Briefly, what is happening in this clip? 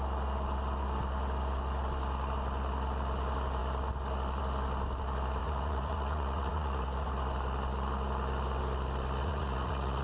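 12-valve Cummins 5.9-litre inline-six turbo diesel running through a 4-inch straight-pipe exhaust, heard right at the tailpipe: a steady, deep drone at cruising speed while towing a load, with tyre and road noise underneath.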